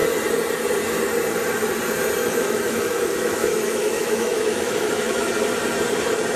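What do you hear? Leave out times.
Ruwac FRV200 air-powered explosion-proof industrial vacuum running on compressed air and sucking up coal dust through a floor tool.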